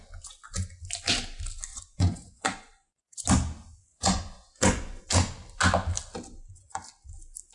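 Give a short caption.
Orange slime being squished, poked and stretched by hand on a wooden board, making a quick series of sharp, sticky clicks and pops as air pockets burst.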